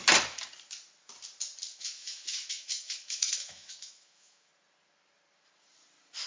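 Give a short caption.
Rapid clicking and pattering of a small Shiba Inu's claws and paws on wooden stairs and a wooden floor as it trots.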